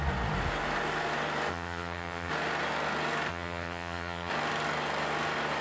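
Tracked stump grinder running, its cutting wheel grinding into a large fir stump: a steady engine tone under dense grinding noise, fading out near the end.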